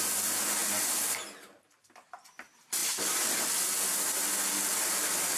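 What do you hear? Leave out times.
Kärcher electric pressure washer running, its motor humming steadily under the hiss of the high-pressure water jet spraying a plastic sun lounger.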